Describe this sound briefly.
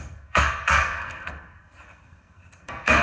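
Claw hammer driving nails into timber bracing on softwood roof trusses: a few separate blows.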